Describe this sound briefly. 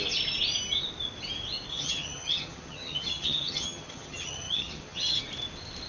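Many caged European goldfinches singing at once: a dense, continuous twittering of quick chirps and trills.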